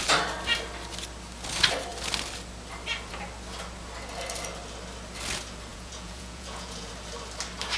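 Java sparrows calling in short, scattered chirps, the loudest about one and a half seconds in, mixed with a few light clicks.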